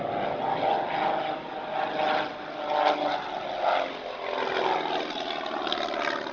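Propeller aircraft engine running continuously, its pitch drifting up and down.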